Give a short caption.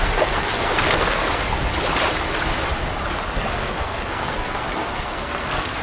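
Harbour tugboat working against a container ship's hull.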